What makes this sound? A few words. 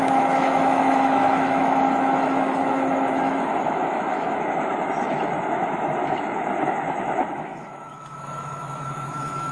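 train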